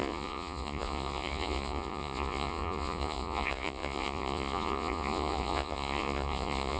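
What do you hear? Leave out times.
Steady rumble of wind and tyre noise from riding along a dirt forest track, with no clear engine note.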